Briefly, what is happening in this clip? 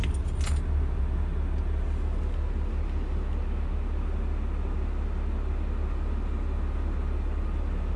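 Keys jangling and dash switches clicking.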